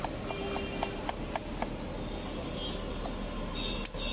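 Knife chopping green capsicum on a wooden chopping block, the blade knocking the wood in a quick, even rhythm of about four strokes a second, over steady background noise.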